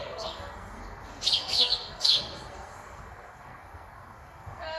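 A small bird chirping: short high notes that slide down in pitch, several in quick succession early on, a pause, then another near the end.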